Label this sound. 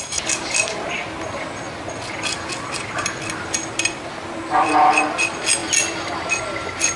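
knife, water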